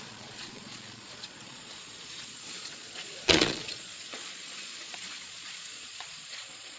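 Low vehicle rumble that fades out in the first second or so. Then a single loud bang about halfway through, over steady background noise.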